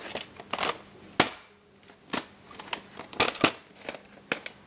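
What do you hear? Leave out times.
Plastic VHS clamshell case being handled and opened: a series of sharp clicks and knocks at uneven intervals.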